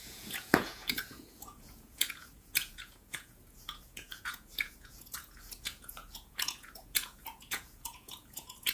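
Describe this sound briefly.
Gum being chewed with the mouth open, close to the microphone.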